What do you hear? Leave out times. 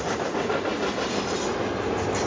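Double-stack intermodal container cars of a freight train passing at speed: steel wheels running steadily on the rails, with a few brief high-pitched squeals.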